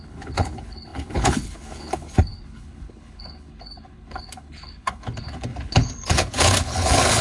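Knocks and clicks of trim and shifter parts being handled. About six and a half seconds in, a cordless drill/driver runs for about a second, backing out the bolts holding the automatic shifter. Crickets chirp steadily in the background.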